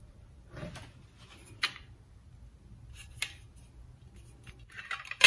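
Stainless steel plates being lifted from a cardboard box and handled: soft rustles and a few light taps, then near the end a sharp clink as the two plates knock together, ringing briefly.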